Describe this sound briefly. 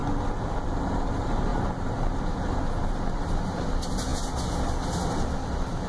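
A vehicle driving slowly on a dirt road, heard from inside the cab: a steady low engine and road rumble.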